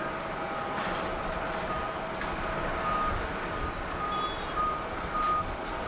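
Steady jet-engine rumble of aircraft on an airport runway and apron, with a held mid-pitched tone running under it. A short high beep repeats at regular intervals, like a ground vehicle's reversing alarm.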